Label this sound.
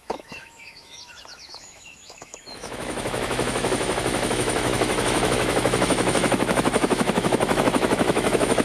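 gunfire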